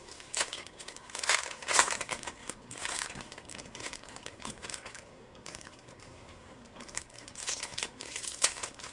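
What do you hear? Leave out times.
Foil wrapper of a Bowman Chrome hobby pack of trading cards crinkling and tearing as hands work it open, in irregular bursts with short quieter pauses.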